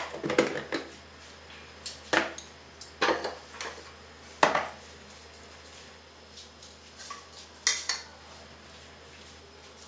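Kitchen dishes and utensils clinking and clattering: five short bursts of knocks spread over about nine seconds, each with a brief ring, over a low steady hum.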